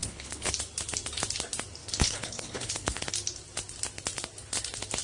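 Mustard and cumin seeds frying in hot oil in a kadai, sizzling with many sharp, irregular crackles and pops: the spice tempering (phodni) at its start, the oil hot enough for the seeds to splutter.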